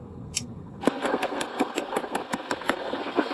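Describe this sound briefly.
Hammer blows on a hot iron chain link on a steel anvil.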